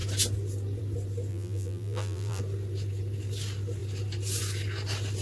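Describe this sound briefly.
A sheet of paper handled on a table.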